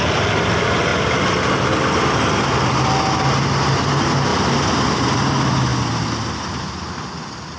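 Caterpillar 966F wheel loader's heavy diesel engine running steadily with a low hum. The sound fades out over the last two seconds.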